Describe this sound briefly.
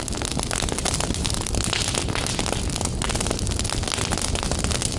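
Fire burning: a steady rushing noise with frequent, irregular sharp crackles and pops.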